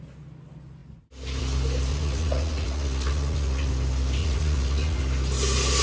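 Milk being poured from one steel pot into another, a gushing splash that starts near the end and is the loudest sound. Under it runs a steady low hum that starts abruptly about a second in.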